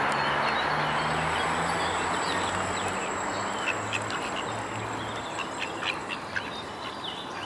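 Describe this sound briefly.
Water sloshing and dripping as mute swans feed with their heads under the surface.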